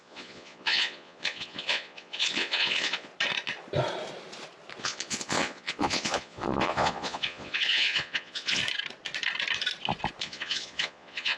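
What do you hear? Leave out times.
Close-up handling of toilet flange hardware: scattered small clicks and scrapes of brass closet bolts and plastic retaining washers being fitted to a metal toilet flange.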